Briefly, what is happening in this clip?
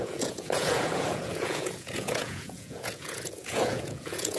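Hands digging through and scooping a tub of dry crumbled black grit, the granules crunching and pouring back down in repeated gritty rustles, with a few sharper crackles.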